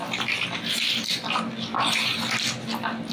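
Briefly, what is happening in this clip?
A hand mixing a thick, wet spice-and-yogurt marinade in a steel bowl.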